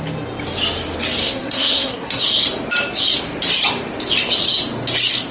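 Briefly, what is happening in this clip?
A spatula scraping and knocking against a glass mixing bowl of whipped cream, with utensils clinking. It starts as irregular scrapes and knocks.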